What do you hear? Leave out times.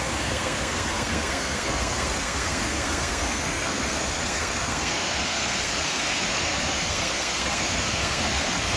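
Mountain stream waterfalls pouring over boulders into a pool: a steady rush of falling water. Its tone and loudness change abruptly a few times.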